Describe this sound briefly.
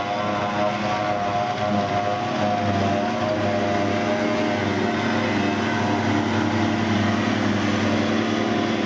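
John Deere 7400 self-propelled forage harvester running steadily under load as it picks up and chops grass for silage, with a Valtra tractor running alongside as it takes the chopped grass into its trailer.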